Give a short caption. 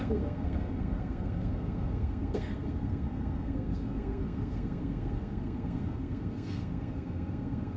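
Running noise inside a SEPTA Market-Frankford Line M4 subway car.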